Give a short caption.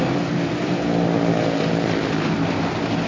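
Engines of cars and motorcycles running steadily as they circle the vertical wooden wall of a well-of-death pit.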